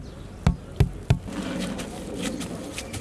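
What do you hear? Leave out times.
A metal lid being set and pressed down onto the dough-sealed rim of a clay biryani pot to seal it for dum cooking.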